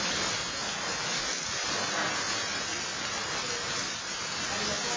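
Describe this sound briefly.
Heavy rain pouring down on a temple courtyard and streaming off the tiled eaves: a loud, steady, dense hiss.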